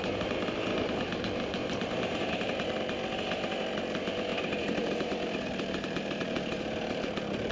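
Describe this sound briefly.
Dirt bike engine running under way on a rocky trail.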